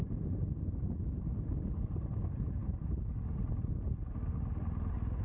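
BMW R1200GS motorcycle's boxer-twin engine running, a steady low rumble.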